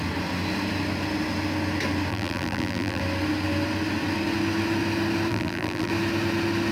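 Komatsu PC200 hydraulic excavators' diesel engines running steadily under digging load: a low drone with a pitched hum that rises slightly and then holds, and a couple of faint clicks.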